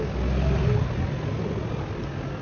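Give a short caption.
Outdoor ambience: a steady low rumble.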